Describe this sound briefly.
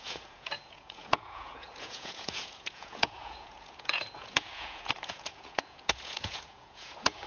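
Rinaldi Calabria axe, its edge freshly filed to a flatter profile, chopping into a fallen tree trunk.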